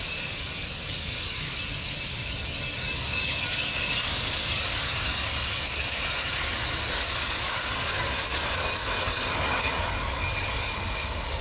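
Citilink Airbus A320's twin jet engines at full takeoff power during the takeoff roll: a loud roar with a high whine that swells about three seconds in, peaks, then fades near the end as the airliner speeds away down the runway.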